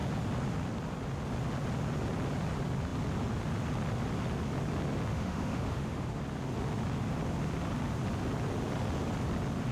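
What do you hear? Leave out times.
Zenith 750 Cruzer light aircraft's Viking 130 engine and propeller droning steadily in cruise, with wind rush over the airframe. The soundtrack is sped up and turned down.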